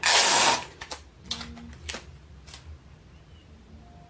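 Sheets of printer paper being slid and pressed flat on a cutting mat: a loud rustle for about half a second near the start, then a few light crinkles and taps.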